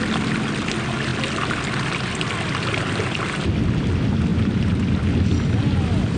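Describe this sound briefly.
Water rushing and splashing from Soda Springs Geyser's jet and its runoff cascading over mineral terraces.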